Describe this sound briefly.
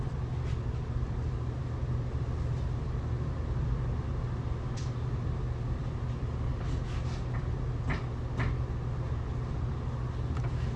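Steady low mechanical hum with scattered light metallic clicks and taps from tools working on the engine mount.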